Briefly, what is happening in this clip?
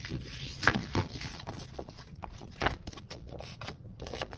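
A sheet of paper being folded in half and creased by hand: irregular crackling, crinkling and scraping of the paper.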